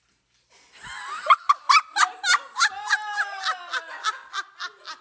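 A woman laughing hard, starting about half a second in as a quick run of high-pitched pulses, several a second, easing off toward the end.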